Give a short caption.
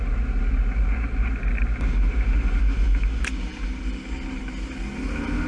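Side-by-side UTV's engine and drivetrain running while driving along a rough dirt trail, heard close from the vehicle itself.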